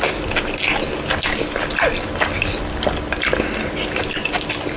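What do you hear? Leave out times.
Close-miked chewing of hand-eaten rice and curry, with many short mouth clicks and smacks following one another all through.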